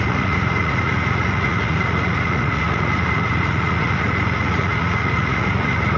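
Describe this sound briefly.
An engine idling steadily, with an unchanging low rumble and a constant high whine over it.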